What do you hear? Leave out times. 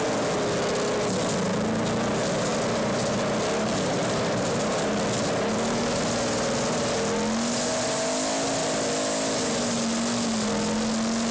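Roush Ford NASCAR Cup stock car's V8 engine running loud while parked, held at a fast idle with slow rises in pitch.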